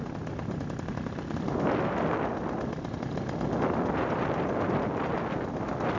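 Paramotor's two-stroke engine and propeller running in flight, a loud, rapid rattling pulse.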